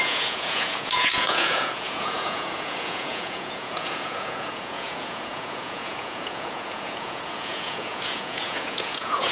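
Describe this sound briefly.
Plastic spoon scraping and clinking against a ceramic bowl of porridge.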